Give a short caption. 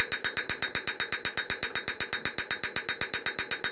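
Direct-injection fuel injector being fired over and over by a peak-and-hold driver.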